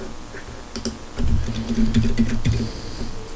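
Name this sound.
computer keyboard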